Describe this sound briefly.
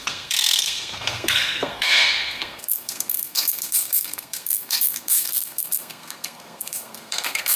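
Socket ratchet wrench clicking in quick runs as the engine mount bolts are undone, with short pauses and a few metal clinks of tools and bolts.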